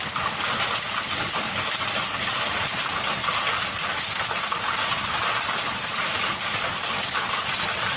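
Hail and rain hitting a corrugated metal sheet roof: a dense, steady rattle of many small metallic ticks.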